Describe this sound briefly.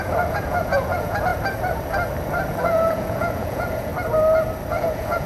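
A flock of waterfowl calling: a continual run of short, repeated calls.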